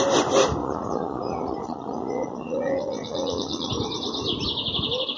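A pigeon cooing in short repeated phrases, with a small songbird's rapid high trill over it through the second half. There is a brief rustling burst right at the start.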